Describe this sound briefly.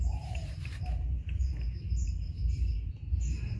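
Songbirds chirping.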